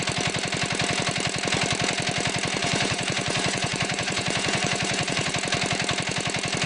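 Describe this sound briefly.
Small engine-driven water pump running steadily at constant speed with a fast, even chugging, as it drains the pond through its hose.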